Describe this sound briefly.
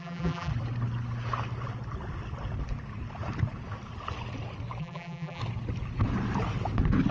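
Electric trolling motor on a kayak running with a steady low hum, over the rush of water and wind.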